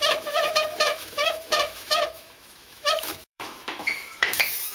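Toilet paper being pulled in quick tugs from a jumbo-roll dispenser, the turning roll squeaking about four times a second. After a short break near the end come a few clicks and knocks.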